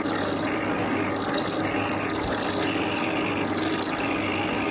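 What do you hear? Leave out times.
Lathe turning a metal valve ball.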